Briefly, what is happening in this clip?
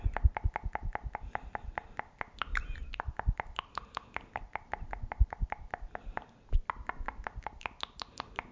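Fast, wet mouth sounds right up against a microphone.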